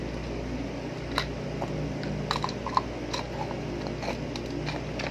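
Small, irregular plastic and metal clicks and taps from a plastic precision screwdriver set as its bits and driver are handled and sorted through.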